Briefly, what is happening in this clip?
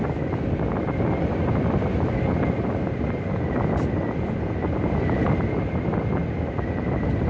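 Inside a semi truck cab at highway cruising speed: a steady drone of engine, tyre and wind noise, with a faint high whine.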